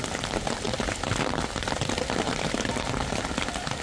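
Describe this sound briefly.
Heavy rain pelting down on a surface, a dense, steady spatter of drops.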